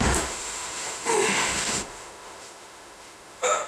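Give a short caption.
A sudden thump as one man lunges at another in a scuffle.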